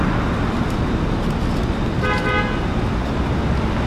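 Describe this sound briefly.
Street traffic noise.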